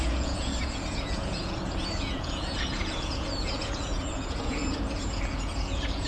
morning chorus near the lake with distant traffic sounds